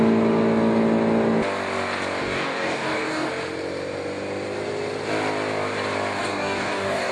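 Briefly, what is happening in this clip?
Diesel engines of a Boxer 322D mini skid steer and a tow-behind drum wood chipper running as brush is fed into the chipper.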